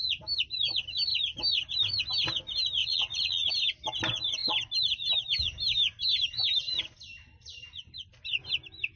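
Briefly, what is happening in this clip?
A brood of Nattu kozhi (Indian country chicken) chicks peeping: short, high cheeps in quick succession, many overlapping.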